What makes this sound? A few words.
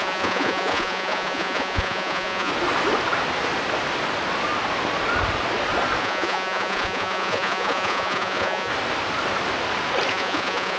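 ambient noise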